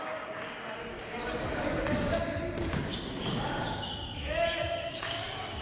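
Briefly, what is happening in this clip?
A basketball bouncing on a hardwood gym floor, with indistinct players' voices echoing in a large hall.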